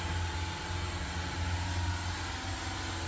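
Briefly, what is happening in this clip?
Steady low mechanical drone of background machinery, a din that runs without a break and is loud enough that talking over it needs shouting.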